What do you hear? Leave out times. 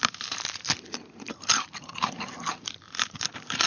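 Close-miked bites and chewing of crispy Kyochon Honey Combo fried chicken, its crisp skin crunching and crackling.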